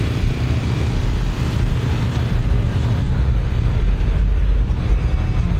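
Car engine running close by: a steady low rumble.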